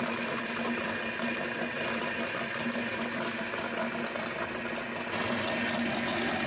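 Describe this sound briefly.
Electric meat grinder running with a steady motor hum while it grinds rubber bouncy balls into crumbs, starting abruptly.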